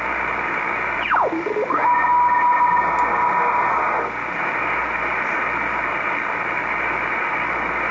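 Shortwave receiver in upper sideband being tuned across the 3 MHz band: a steady band-noise hiss. About a second in, a whistle drops steeply in pitch as the dial sweeps past a signal. It is followed by a steady tone for about two seconds.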